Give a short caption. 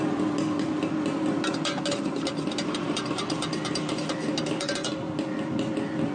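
Steel spoon clinking and scraping against a steel pot as chickpea salad is scooped in and tossed.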